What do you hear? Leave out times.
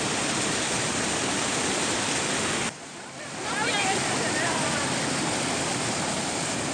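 Water pouring over a concrete check dam and churning in the pool below, a loud steady rush.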